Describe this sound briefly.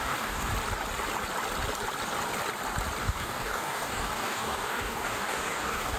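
A small woodland stream cascading over rocks into a pool: a steady rush of falling, splashing water.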